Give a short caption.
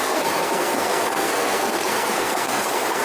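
Shallow mountain creek running over a rocky bed: a steady rush of flowing water.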